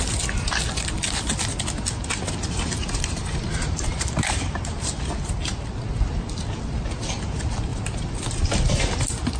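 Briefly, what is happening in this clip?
Small goats.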